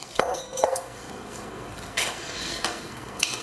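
Metal ladle stirring milk into a mixture in a stainless steel pot, knocking and scraping against the pot's side with a few sharp clinks.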